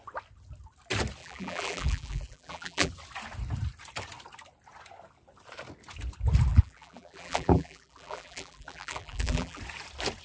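Sea water sloshing and splashing against the hull of a small wooden outrigger boat, with scattered knocks and bumps from the boat and the fishing line being handled.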